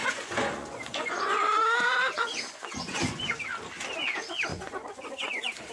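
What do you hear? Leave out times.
Mixed flock of chickens clucking and calling continually, many short overlapping calls.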